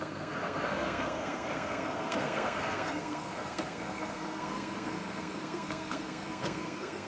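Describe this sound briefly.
Pillar drill press running, its bit drilling into a small metal part clamped in a vise.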